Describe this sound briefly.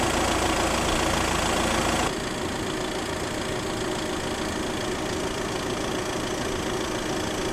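A car engine idling steadily.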